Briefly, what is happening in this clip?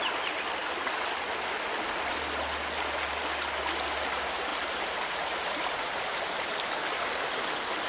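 Shallow mountain creek rushing steadily over stones.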